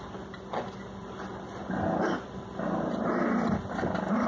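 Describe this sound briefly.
Bulldog puppy growling while tugging and shaking a blanket in its teeth.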